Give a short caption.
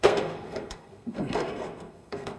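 Sheet-metal pieces handled on a metal worktable.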